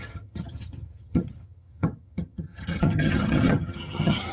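Thin wooden accent-wall boards being handled and set down, sliding and rubbing against each other with scattered light knocks and a sharper wooden knock near the end.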